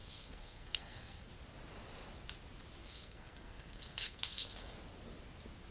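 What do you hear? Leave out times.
Computer keyboard typing, faint, in scattered short runs of keystrokes.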